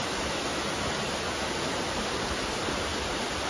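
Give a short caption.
Steady rain falling, a soft even patter of raindrops.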